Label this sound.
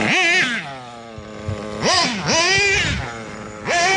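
nitro RC engine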